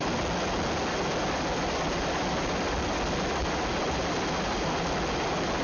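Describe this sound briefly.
Steady aircraft noise, as heard aboard the aircraft filming from above.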